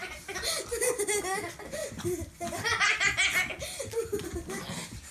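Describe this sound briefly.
Hearty human laughter that keeps breaking out in repeated bursts.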